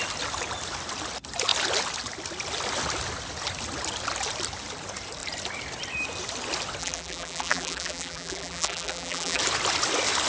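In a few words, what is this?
water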